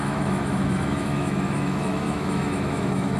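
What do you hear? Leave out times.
A steady low engine drone that holds at one level throughout.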